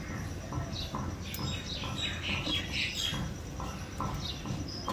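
Birds calling: one repeats a short note about twice a second, and others chirp higher around the middle, over a steady low rumble.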